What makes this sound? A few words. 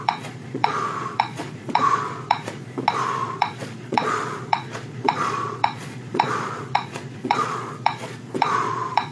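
metronome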